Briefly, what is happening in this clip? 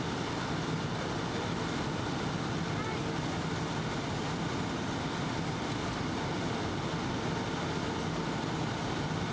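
Steady cabin noise of a Boeing 757-200 on final approach, heard from a window seat over the wing: a constant rush of jet engines and airflow with a few steady hums running through it.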